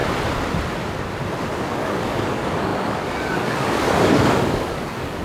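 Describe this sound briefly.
Ocean waves breaking and washing up the beach.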